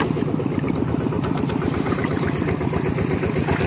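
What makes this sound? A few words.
engine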